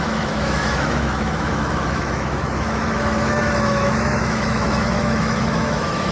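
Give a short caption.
Caterpillar 316EL crawler excavator's diesel engine running steadily under load as the machine works, tracking and swinging, with a constant low hum and a few brief faint whines.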